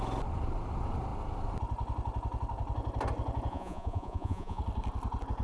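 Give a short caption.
Royal Enfield Himalayan's single-cylinder engine running with a fast, even thump of firing pulses.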